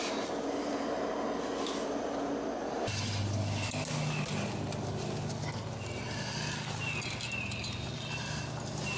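Hand tools clinking and rattling as they are rummaged in a toolbox. After that comes a steady low hum with a few sharp metallic taps as a tool works at an outside sill faucet on the house wall.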